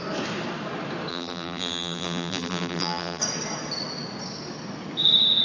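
Athletic shoes squeaking on a hardwood gym floor in short high squeals, with a few sharp ball thuds and a murmur of voices in the hall. Near the end comes one louder, longer high tone.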